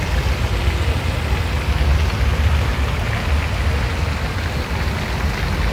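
Steady hiss of fountain water splashing down onto a pond's surface, over a low rumble.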